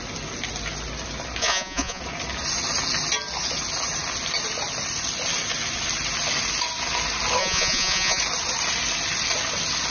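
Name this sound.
frying food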